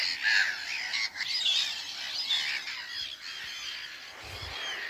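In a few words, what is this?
birds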